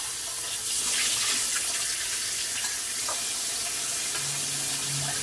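Steady rushing, hissing noise like water running from a tap. A low steady hum comes in about three-quarters of the way through.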